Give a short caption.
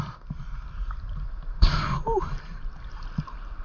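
Underwater camera sound: water rushing and bubbling against the housing as a free diver swims, with many small clicks and knocks.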